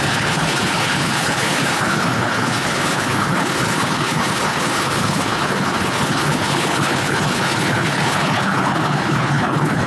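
Steady engine and road noise heard from inside the cabin of a moving Citroën van, with one brief click near the end.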